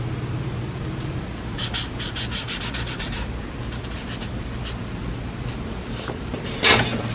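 Yellow marker scratching on notebook paper while colouring in a box: a quick run of about eight short strokes. Near the end comes a single sharp click, the loudest sound.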